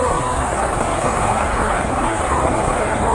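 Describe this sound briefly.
Wide-body jet airliner engines: a steady, loud roar from airliners landing and on final approach.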